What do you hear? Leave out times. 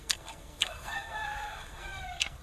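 Close-up chewing of grilled apple snail meat and herb leaves, with many small wet mouth clicks throughout.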